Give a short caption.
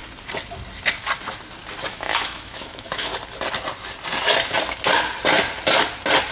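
Butter wrapper crinkling as it is peeled open and the butter is scraped off it into a pan with a metal utensil.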